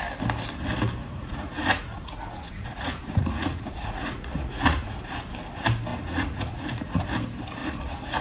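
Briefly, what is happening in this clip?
Close-miked chewing of a mouthful of shaved ice.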